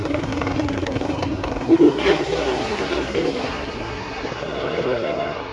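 Car and truck engines running, one pitch rising slowly near the end, with two quick louder sounds about one and a half seconds in.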